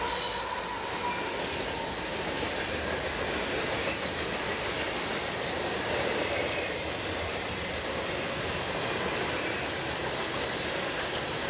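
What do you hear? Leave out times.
Freight train passing on the mainline: steel wheels running on the rails in a loud, steady rush of noise.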